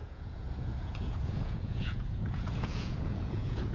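Wind rumbling on the microphone, a steady low buffeting, over water lapping around a small boat.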